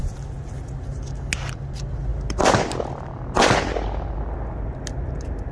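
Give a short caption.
Zhiru 'Spanish Cracker' firecrackers going off: a click and a short hiss, a few small pops.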